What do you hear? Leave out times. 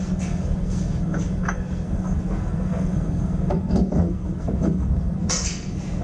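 Steady low workshop hum, with light clicks and knocks as a GasGas 125 two-stroke cylinder is handled and slid onto the engine.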